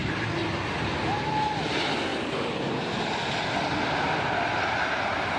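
Great Coasters International wooden roller coaster train rolling fast along its wooden track, a steady noise of wheels on the track.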